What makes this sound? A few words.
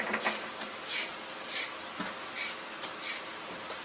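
vegetable peeler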